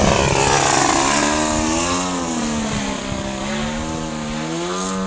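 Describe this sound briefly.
Radio-control aerobatic plane's DLE 30cc single-cylinder two-stroke petrol engine and propeller in flight.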